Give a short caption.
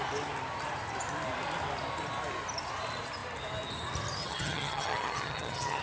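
Echoing din of a large indoor volleyball hall: steady chatter of spectators and players, with volleyballs being struck and bouncing several times and short high squeaks scattered throughout.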